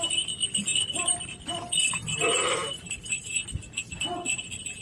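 Lambs bleating faintly, with one clearer short bleat a little over two seconds in.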